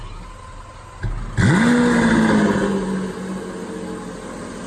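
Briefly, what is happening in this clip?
Lamborghini Aventador V12 starting.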